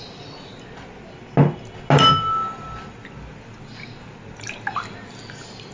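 Two sharp knocks on a glass bowl a little over a second in, half a second apart. The second is louder and rings briefly. Faint small sounds of a thick batter being stirred with a spatula follow.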